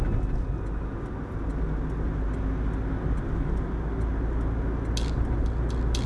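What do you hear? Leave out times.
A car driving on a city road, heard from inside the cabin: a steady low rumble of engine and tyre noise.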